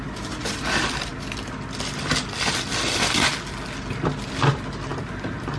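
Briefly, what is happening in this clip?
Thin white packaging being unwrapped by hand: continuous crinkling and rustling.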